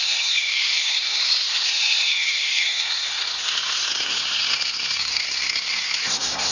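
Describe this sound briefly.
An electric angle grinder runs against the steel bolster of a knife, its motor whine rising and falling as the load changes.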